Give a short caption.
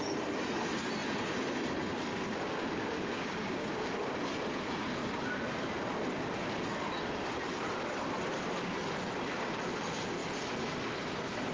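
Freight cars (boxcars and covered hoppers) rolling past close by: a steady rumble and clatter of steel wheels on the rails.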